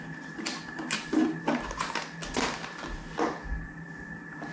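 Light clicks and taps of hard plastic as the contents of an open hard plastic case are handled: about six short knocks within three seconds, then a quieter stretch.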